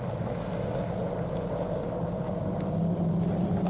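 A steady engine hum: a low, even drone that gets slightly louder about three seconds in.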